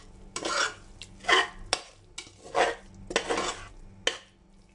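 Metal spoon stirring and scraping thick masala around the bottom of a pressure cooker: six or seven separate scraping strokes, the last a sharp scrape.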